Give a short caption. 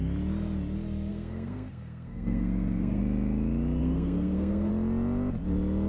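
Triumph Tiger 900's three-cylinder engine through an Arrow exhaust: it comes in suddenly and idles steadily.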